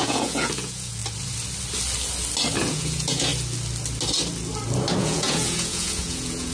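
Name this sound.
stir-frying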